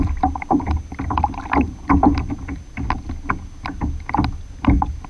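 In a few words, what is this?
water splashing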